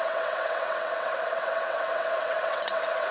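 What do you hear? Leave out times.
Kitchen knife chopping shiso leaves on a wooden cutting board: scattered light taps. A steady mechanical hum runs underneath and is louder than the taps.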